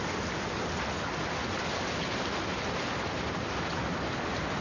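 Steady rain falling on leaves, an even hiss with no pauses.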